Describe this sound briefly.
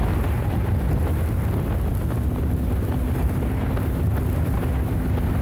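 Steady rumble of wind on the microphone and water along the hull of a small boat under way. A faint hum drops out and returns several times.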